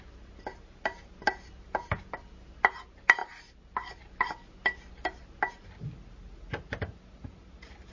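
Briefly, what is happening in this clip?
Lunch-box containers being packed by hand.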